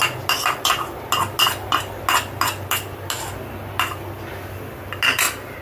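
A small bowl clicking and knocking against a steel plate as paste is scraped out of it onto minced meat: a fast run of taps, thinning out after about three and a half seconds, with a last pair about five seconds in.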